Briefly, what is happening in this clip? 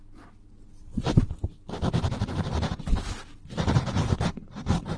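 Wooden pencil writing on lined paper: a run of scratchy strokes of varying length, with short pauses between words.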